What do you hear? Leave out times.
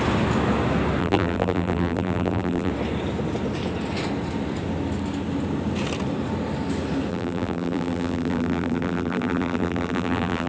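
Steady road traffic noise.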